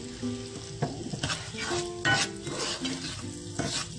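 Metal spoon scraping and knocking against a nonstick frying pan as soft brown sugar is stirred into melted butter, which sizzles in the pan. One sharp knock of the spoon on the pan stands out about two seconds in.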